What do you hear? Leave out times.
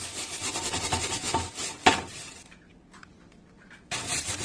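A brush scrubbing the wet, grimy plastic key frame of an old HP keyboard, in three bouts.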